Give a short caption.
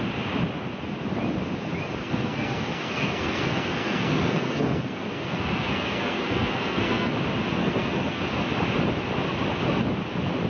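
Strong wind blowing across the microphone: a loud, uneven rushing noise.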